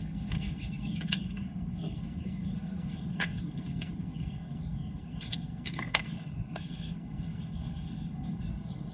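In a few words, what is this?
tools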